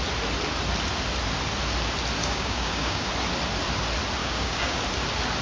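Rain falling steadily, an even hiss with a low rumble beneath it.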